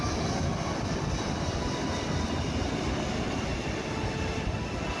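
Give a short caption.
The four turbofan engines of a C-17 Globemaster III military transport jet, heard as a steady rushing rumble while the plane flies past overhead.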